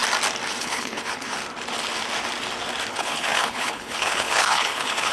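Packing wrap crinkling in irregular bursts as it is unwrapped by hand from shipped hatching eggs.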